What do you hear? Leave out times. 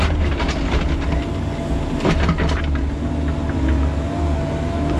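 Bobcat E45 mini excavator's diesel engine running steadily under hydraulic load, heard from the cab. Over it.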